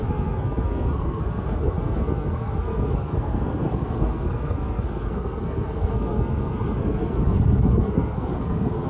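Cabin noise of a Chevrolet Malibu driving at road speed: a steady low road and tyre rumble with some wind, swelling briefly about seven and a half seconds in.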